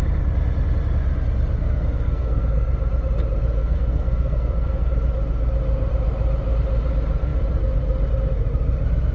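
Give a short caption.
Harley-Davidson Low Rider's V-twin engine running steadily at low road speed, a heavy low engine note with a faint higher whine that drifts slowly in pitch.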